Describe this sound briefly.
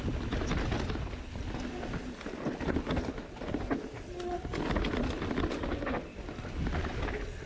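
Mountain bike riding down a dry dirt trail: tyres rolling over dirt, roots and rocks, with the bike rattling in many uneven knocks.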